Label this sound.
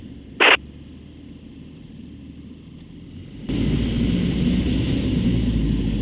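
aircraft engine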